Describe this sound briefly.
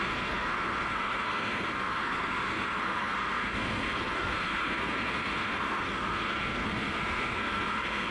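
Honda CRF250L single-cylinder four-stroke engine running at steady road speed, mixed with wind rushing past a helmet-mounted action camera.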